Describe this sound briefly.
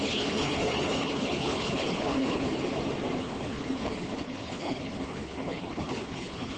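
Electric multiple unit running along the platform.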